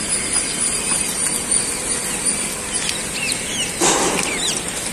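Outdoor ambience of birds chirping, many short falling chirps over a steady background hiss, with a brief louder sound about four seconds in.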